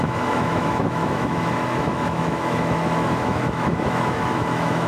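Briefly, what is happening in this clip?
Speedboat engine running at speed, a steady drone heard from on board over the rush of wind and water.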